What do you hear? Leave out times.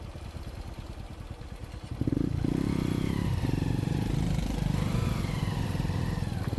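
Motorcycle engine pulling along a rough dirt track, its pitch rising and falling with the throttle.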